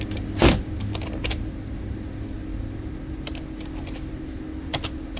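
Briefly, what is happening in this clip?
Computer keyboard being typed on slowly and one-handed: scattered, irregular key clicks.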